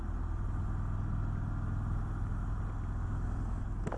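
Harley-Davidson Electra Glide Ultra Limited's V-twin engine running at a steady speed while riding, with a single sharp click near the end.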